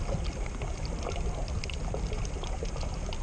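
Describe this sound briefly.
Underwater water sound picked up by a camera held below the surface over a shallow reef: a steady muffled wash and low rumble.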